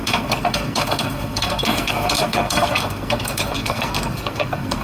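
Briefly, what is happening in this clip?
Rapid, irregular metallic clicks and ticks from the two screws at the base of a Haller Saffire kerosene heater being turned back in by hand, with the metal fittings knocking as they are handled.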